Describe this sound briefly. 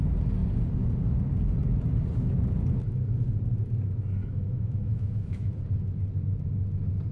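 A car driving along a road: a steady low rumble of engine and road noise.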